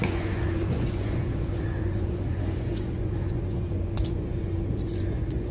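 Steady low hum of laundrette machines running, with a few sharp clinks of pound coins being dropped into a palm from about three seconds in.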